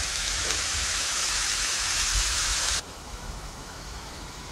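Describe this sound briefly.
Bell peppers, mushrooms and corn sizzling in a cast-iron grill pan over a fire: a steady hiss that grows slightly louder.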